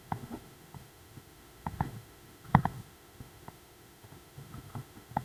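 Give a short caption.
Irregular clicks and soft knocks from a spinning rod and reel being handled while a fish is brought in.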